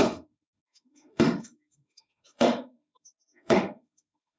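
Darts striking a wall map on a board: five sharp thuds, about one a second.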